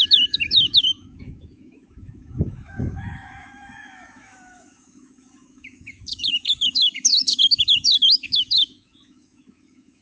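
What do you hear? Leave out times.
White-eye (kecial) singing in three bursts of rapid, high twittering notes.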